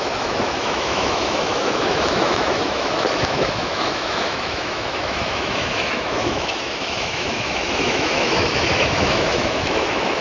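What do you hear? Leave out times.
Sea waves washing against a rocky shoreline in a steady rush that swells and eases, with wind noise on the microphone.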